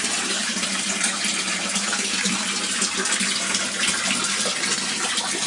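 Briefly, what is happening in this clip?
Water running steadily from an old stone fountain (çeşme).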